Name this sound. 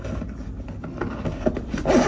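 zipper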